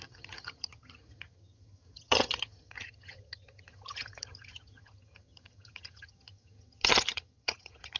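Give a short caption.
Hand sloshing in shallow muddy water while freshwater snail shells are picked up, with a series of sharp clicks and knocks as the shells strike one another and land in a wicker basket.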